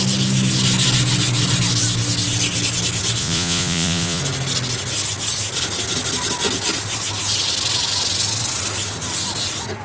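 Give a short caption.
Wet-and-dry abrasive paper rubbed back and forth along the freshly cut edge of a 6mm glass panel, taking the sharp edge off. It makes a steady scratchy rubbing.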